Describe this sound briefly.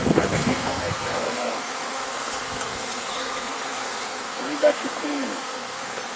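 Honey bee swarm in the air.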